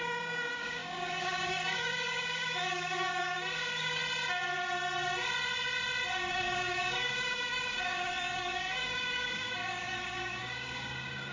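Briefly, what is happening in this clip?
MAN fire engine sounding a two-tone siren, alternating high and low notes, growing louder as it approaches.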